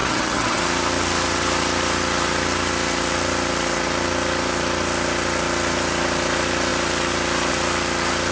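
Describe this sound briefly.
Pressure washer running steadily: the machine's engine drones continuously under the hiss of the high-pressure water jet striking wooden fence boards.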